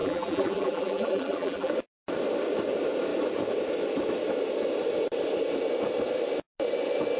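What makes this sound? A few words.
turbine engine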